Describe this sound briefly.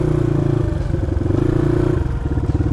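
Dirt bike engine running at low revs on a rough trail, its note rising and falling a few times with the throttle.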